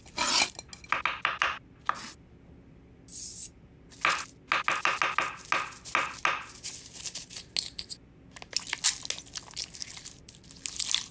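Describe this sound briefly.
Chef's knife finely chopping pickled gherkins on a wooden cutting board: a few single knocks.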